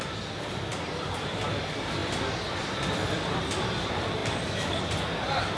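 Steady din of a crowded exhibition hall: many people talking at once in the background, with a low rumble of general noise.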